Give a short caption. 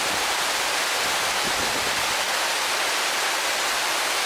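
Japanese garden waterfall: water falling and splashing in a steady rushing hiss.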